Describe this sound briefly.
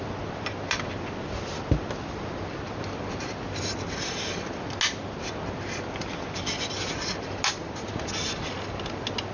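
Plastic scale-model car parts being handled in near silence: a few sharp plastic clicks.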